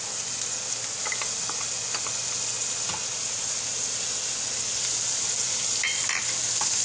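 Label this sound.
frying pan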